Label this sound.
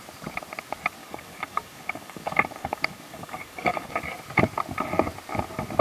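footsteps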